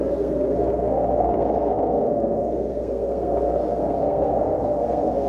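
Steady, loud rushing noise with a low hum under it, unchanging throughout.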